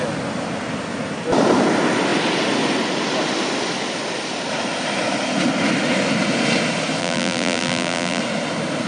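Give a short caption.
Ocean surf.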